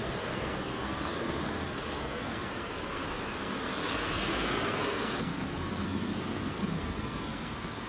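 City street traffic: a single-deck bus drives past close by, its engine and tyre noise loudest about four seconds in, with cars running behind it.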